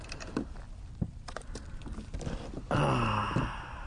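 Scattered small knocks and clicks of fishing tackle and a fish being handled on a plastic kayak. About three seconds in there is a short, falling vocal sound.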